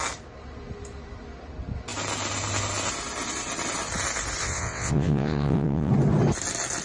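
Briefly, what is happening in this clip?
MIG welder laying tack welds on steel tube, the arc crackling and hissing in bursts that stop and start between tacks.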